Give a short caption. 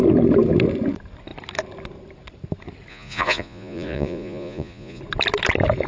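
Muffled underwater water sounds picked up by an action camera held underwater: several long stretches of bubbling, rushing water between quieter spells, with scattered sharp clicks and knocks.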